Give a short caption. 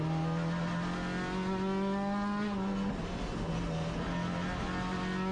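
Honda Integra race car's engine, heard from inside the cabin, accelerating hard.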